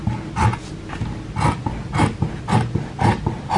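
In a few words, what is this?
scissors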